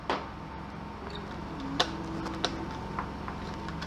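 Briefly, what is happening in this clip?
Scattered metallic clicks, taps and clanks of hand tools handled and used on a scooter, over a steady low hum.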